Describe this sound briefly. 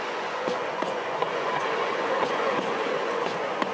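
Alstom Citadis Dualis electric tram-train rolling slowly into the station: steady wheel and rail noise, regular clicks of the wheels over rail joints that come further apart as it slows, and a thin whine falling in pitch as it brakes.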